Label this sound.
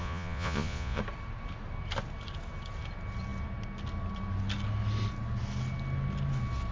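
traffic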